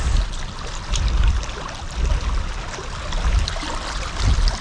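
Water lapping and sloshing under an uneven low rumble, with a few light clicks.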